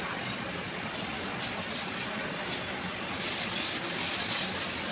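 A thin plastic bag crinkling as a kitten pounces on it and paws it: a few short crackles, then a longer rustle about three seconds in, over a steady low hum.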